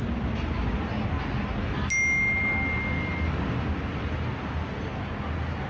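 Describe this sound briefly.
Hong Kong MTR train running, a steady low rumble in the carriage.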